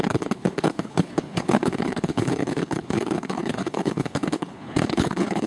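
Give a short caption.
Fireworks display: aerial shells bursting in a dense, unbroken barrage of rapid bangs and crackle.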